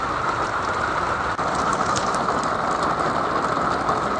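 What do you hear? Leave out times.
Dishes and utensils clinking and knocking as they are washed and stacked in a kitchen sink.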